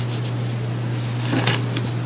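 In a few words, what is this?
pencil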